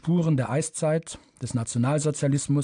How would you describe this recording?
Produktion: Deutschlandradio Kultur/Norddeutscher Rundfunk 2009